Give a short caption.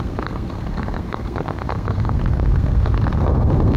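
Rain hitting a handheld umbrella, a steady rush of many quick drop hits on the fabric.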